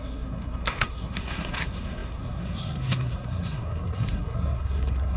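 Short rustles and scuffs from hands handling a kitten and a plastic bag, with a cluster about half a second in. They sit over a steady low rumble.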